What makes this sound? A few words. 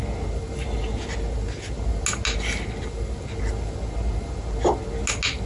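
button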